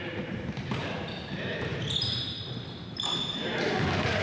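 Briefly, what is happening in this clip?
Basketball game on a hardwood gym floor: the ball bouncing as players dribble, many short high-pitched sneaker squeaks, and indistinct players' voices, all in a large gym.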